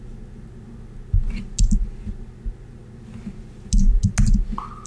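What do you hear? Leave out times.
Computer keyboard keystrokes and clicks in a few short scattered bursts, as text is deleted and retyped.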